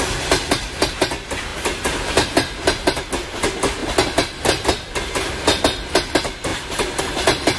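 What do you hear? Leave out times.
Freight train wagons rolling past, their wheels clattering over the rail joints in quick groups of knocks.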